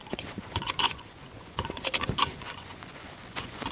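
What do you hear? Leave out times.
Light metallic clinks and clatter of a small sheet-metal bracket and hand tools being handled on a workbench, in short irregular clusters.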